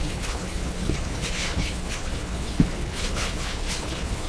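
Soft, irregular rustling swishes of chunky yarn being drawn through stitches on an 8 mm crochet hook while single crocheting, with a few faint taps.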